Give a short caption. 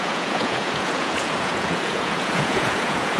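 Whitewater rapids rushing around a packraft: a steady, even noise of fast-flowing water.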